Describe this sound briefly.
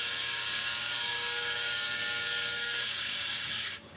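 CNC turret lathe machining a small metal part under coolant spray.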